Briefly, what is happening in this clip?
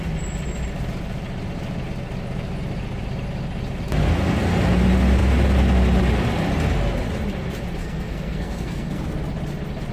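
Scania OmniCity bus's engine heard from inside the saloon as the bus drives.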